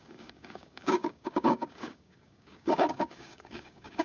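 Wooden sliding lid of a small box scraped open in short, scratchy pushes, wood rubbing on wood. There is a cluster about a second in, a loud stroke around three seconds and another near the end.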